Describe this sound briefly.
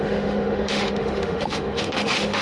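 John Deere 120 excavator running and travelling on its tracks.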